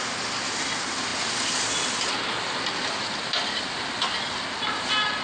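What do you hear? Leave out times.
Minced meat sizzling as it fries in a large, wide, shallow steel pan, while a metal spatula stirs it, scraping and clinking against the pan again and again.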